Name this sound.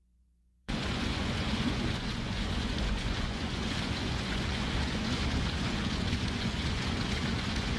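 fountain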